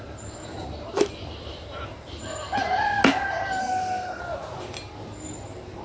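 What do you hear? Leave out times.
Machete chopping into a coconut.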